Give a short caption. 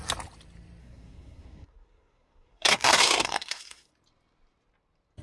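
A car tyre rolling over and crushing things in a string of short cuts.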